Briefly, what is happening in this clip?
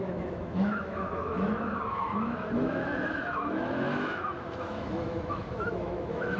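Chevrolet C6 Corvette's V8 revving up and falling back again and again as it is driven hard through an autocross course, with tires squealing through the turns several times.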